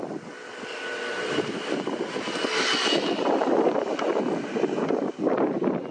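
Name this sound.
scooter engine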